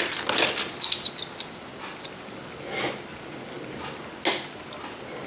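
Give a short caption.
Paper crinkling and small clicks as a folded paper toy leaflet and small plastic toy pieces are handled on a table.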